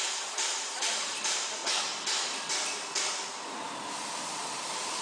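Corrugated-board processing machine running and cycling with sharp hissing strokes about twice a second. The strokes stop a little over three seconds in, leaving the machine's steady running noise with a faint hum.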